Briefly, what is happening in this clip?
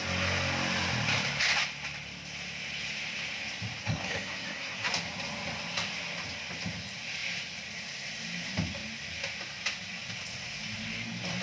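Water from a garden hose spraying and splashing inside an upright glass-door freezer.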